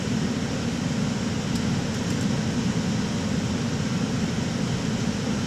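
Steady flight-deck noise of an airliner in cruise: an even rush of airflow and ventilation hiss, with a few faint ticks about one and a half seconds in.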